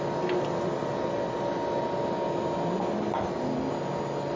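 Emery Thompson CB-350 batch freezer running steadily with its dasher and refrigeration on as a batch of ice cream finishes freezing. A couple of light clicks come about half a second and three seconds in.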